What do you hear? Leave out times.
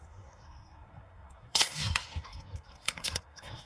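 Daystate Alpha Wolf pre-charged pneumatic air rifle firing a single shot.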